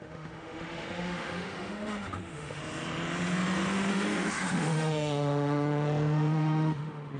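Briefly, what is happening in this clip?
Hillclimb racing prototype cars at full throttle, their engines rising in pitch and dropping back with each gear change as they pass.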